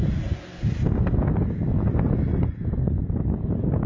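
Rumbling wind and handling noise on a handheld phone microphone as it is carried, with a few irregular knocks mixed in.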